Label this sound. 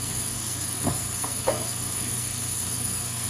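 running water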